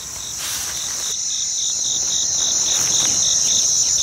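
Crickets chirping: a steady high drone with a pulsing trill about three times a second joining over a second in, fading in.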